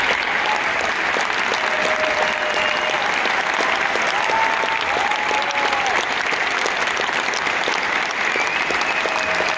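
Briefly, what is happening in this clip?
Concert-hall audience applauding steadily, dense clapping with a few voices calling out over it.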